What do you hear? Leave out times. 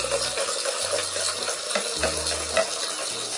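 Water running from a hose into a plastic jar of orange vitamin mix, splashing steadily into the liquid as a poultry drinking-water dose is made up.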